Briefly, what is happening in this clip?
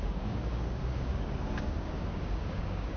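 City street traffic: cars passing close by at an intersection, a steady low rumble with no pauses.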